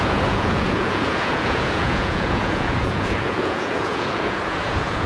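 Airbus A330 airliner's jet engines running at approach power as it descends to land: a steady rushing noise with no sudden events.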